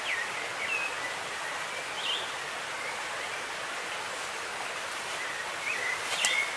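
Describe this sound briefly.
Forest ambience: a steady rushing hiss with short bird chirps scattered through it, plus a few brief clicks.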